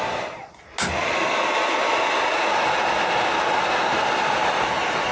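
Handheld electric heat gun blowing steadily with a faint motor whine while shrinking heat-shrink tubing over wire splices. Its airflow drops out briefly just before half a second in and comes back with a sharp click, and another click near the end cuts it off.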